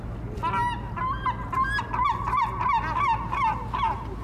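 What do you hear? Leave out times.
Gull giving a long call.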